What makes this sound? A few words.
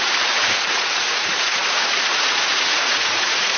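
water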